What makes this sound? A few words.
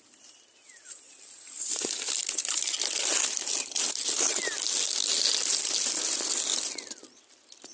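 rustling grass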